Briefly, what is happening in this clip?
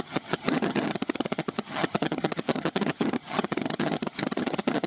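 Daytime aerial fireworks bursting overhead.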